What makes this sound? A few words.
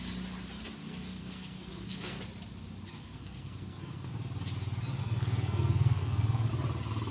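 leaves rustling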